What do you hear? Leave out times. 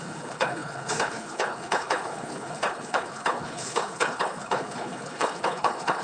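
Automatic VIN marking machine punching the vehicle identification number into a car body's sheet-metal floor pan.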